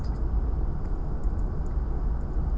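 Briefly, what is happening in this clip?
A few faint, scattered clicks of a key turning in a turtle-shaped Chinese puzzle lock, heard over a steady low background rumble that is louder than the clicks.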